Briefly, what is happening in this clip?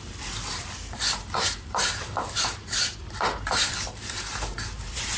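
A metal spoon scraping whipped cream from a plastic bowl and pushing it into a thin polythene bag.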